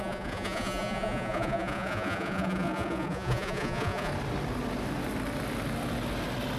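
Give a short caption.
Loud street noise of road traffic.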